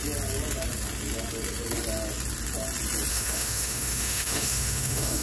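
Chicken and diced green peppers frying on a hot griddle: a steady sizzling hiss.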